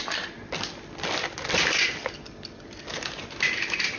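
Toy packaging being handled: irregular crinkling and rustling with a few sharp clicks as a small boxed toy is picked up and turned in the hands.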